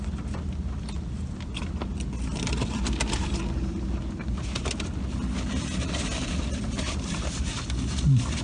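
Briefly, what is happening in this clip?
A man chewing a mouthful of gyro on chewy flatbread, with faint crinkles and rustles of its paper wrapper, over a steady low hum.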